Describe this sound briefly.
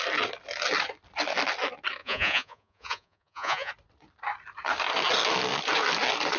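Inflated latex modelling balloons squeaking and rubbing against each other as they are handled, twisted and locked into a balloon head mask. The squeaks come in irregular bursts.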